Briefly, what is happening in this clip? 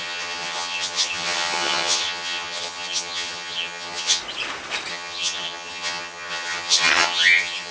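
Outdoor ambience in a snowy goat pen.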